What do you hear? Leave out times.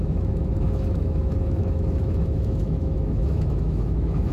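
Airliner cabin noise from jet engines: a loud, steady low rumble with a thin steady tone running above it, heard from inside the cabin.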